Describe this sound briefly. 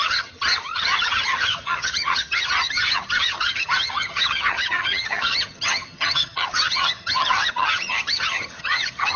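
Several dogs barking and yelping in rapid, overlapping bursts with hardly a pause.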